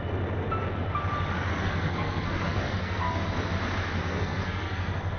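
Steady rumble and rush of airflow over a keychain camera riding on a Phoenix 2000 RC glider in flight, swelling a little in the middle. Faint short tones at different pitches come and go over it.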